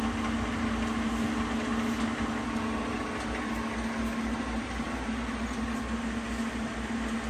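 Pinacho SP250 tool-room lathe running with its lead screw engaged and turning: a steady machine hum with one strong, unchanging tone.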